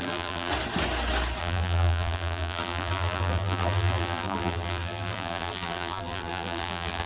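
Plastic bubble wrap crinkling and rustling as a pug pushes and moves through a pile of it, with scattered sharp crackles. A steady low hum runs underneath.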